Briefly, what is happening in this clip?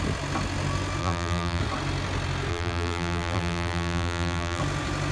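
Caterpillar D4K2 LGP crawler dozer's diesel engine running as the dozer works, with a rattly, clanking texture.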